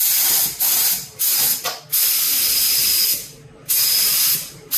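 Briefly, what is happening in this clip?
Compressed-air spray gun spraying paint in a rapid series of short hissing bursts.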